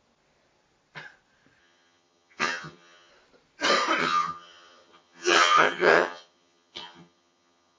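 A man coughing and retching in five harsh bursts, the two longest and loudest about three and a half and five and a half seconds in.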